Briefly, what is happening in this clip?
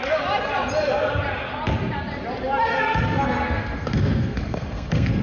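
Basketball being dribbled on a hardwood gym floor, with indistinct shouting from players and spectators echoing in a large gym.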